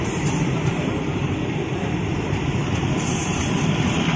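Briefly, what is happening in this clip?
Electric multiple-unit train running past close by: a steady rumble of wheels on the rails and coaches rolling through.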